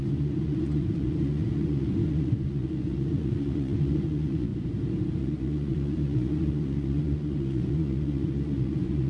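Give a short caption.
Steady cabin rumble of a Boeing 757-200 in flight, heard inside the cabin: jet engine and airflow noise, deep and unchanging, with a faint steady high tone.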